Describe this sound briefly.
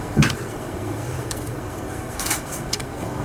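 Metal clicks from the magnet-held titanium handles of a large balisong being handled.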